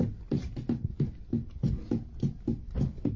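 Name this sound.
grape must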